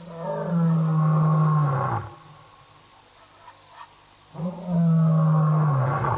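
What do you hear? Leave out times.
Lion roaring loud: two long roars.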